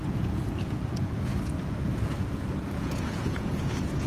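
Wind buffeting the microphone: a steady low rumble with a few faint clicks.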